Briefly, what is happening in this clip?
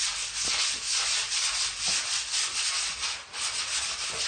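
Hand block-sanding of 2K high-build primer on a car fender with 400-grit paper: quick back-and-forth strokes making a steady rasping hiss, leveling the primer and feathering its edges.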